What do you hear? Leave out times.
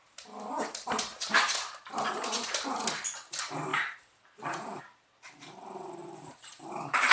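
Two dogs, a cocker spaniel and a West Highland white terrier, play-fighting: bursts of growling on and off, with a few sharp, louder barks standing out.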